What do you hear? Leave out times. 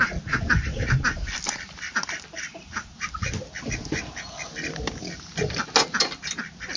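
Ducks quacking: rapid runs of short calls.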